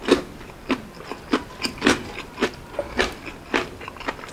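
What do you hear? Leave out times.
A person eating: wet chewing of spaghetti, and biting and chewing crispy fried chicken with many irregular crunches and mouth clicks.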